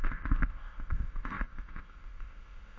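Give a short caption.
ATV engine running over a rough sandy trail, its pitch rising and falling now and then, with frequent knocks and wind buffeting on the microphone.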